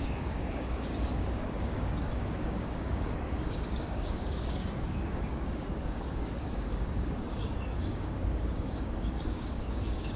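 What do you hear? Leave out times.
City park ambience: a steady low rumble of distant traffic with scattered faint bird chirps.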